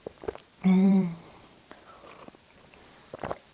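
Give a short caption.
A woman sipping tea from a mug.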